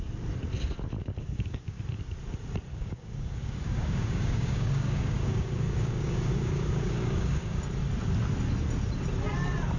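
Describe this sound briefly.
Road traffic crossing the level crossing close by: the engines of motorcycles and small cars running as they pass.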